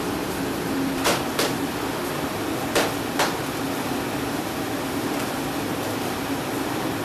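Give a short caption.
Commercial kitchen noise.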